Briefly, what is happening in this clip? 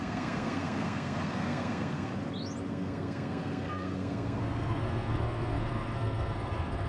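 VÖGELE MT 3000-2i Offset tracked asphalt feeder running.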